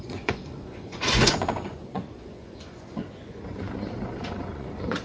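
Light knocks and one short, louder scrape from wooden cabinet doors being handled.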